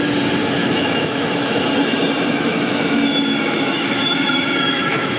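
Freight train of container and tank-container flat wagons passing close by at speed: a steady, loud rushing of steel wheels on rail, with a sustained low hum and several high whining tones from the wheels.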